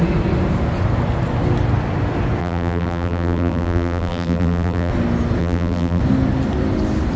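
Steady road traffic on a city avenue: a continuous low rumble of passing cars with no single event standing out.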